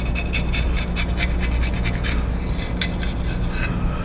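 Razor blade scraping old gasket material off an engine's clutch cover sealing surface in quick, repeated strokes. The gasket is not baked on and comes off easily.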